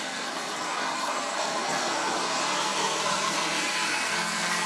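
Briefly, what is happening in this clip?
Diesel engine of a Nissan UD self-loader truck pulling uphill under load, growing steadily louder as it comes closer.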